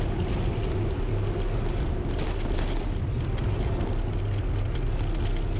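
Steady wind buffeting the microphone of a moving bicycle, a loud low rumble with road noise mixed in.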